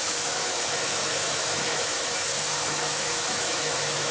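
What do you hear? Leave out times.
Wintersteiger micro ski-tuning machine running steadily as a snowboard is fed through it for base grinding. A loud, even whirring hiss.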